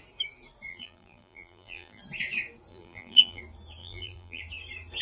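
Many short, high chirps and peeps: young guinea fowl calling together with an Easter Egger chick peeping from inside its pipped egg. A steady high whine runs beneath them.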